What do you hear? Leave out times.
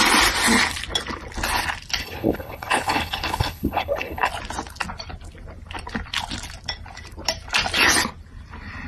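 Close-up eating noises: noodles being slurped and chewed in irregular noisy bursts.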